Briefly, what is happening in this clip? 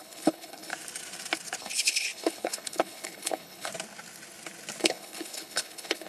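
Irregular squeaky rubbing and light tapping on glass mosaic tile, in short bursts, from grout work on the backsplash.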